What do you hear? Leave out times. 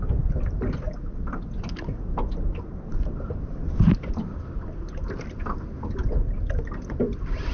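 Water slapping against a small fishing boat's hull as it drifts, with a low muffled rumble and scattered knocks and clicks.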